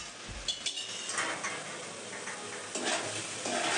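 A flat spatula scraping and stirring fried prawns into a thick spice masala in a nonstick kadai, over a steady frying sizzle. There are a few sharp taps in the first second as the prawns go in, and the stirring strokes grow stronger toward the end.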